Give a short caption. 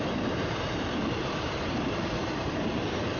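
Intermodal freight train's double-stack well cars and trailer flatcars rolling past: steady wheel-on-rail noise with clickety-clack over the rail joints and a faint high wheel squeal.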